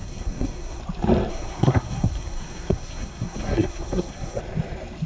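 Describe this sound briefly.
Muffled underwater water noise heard by a camera held underwater.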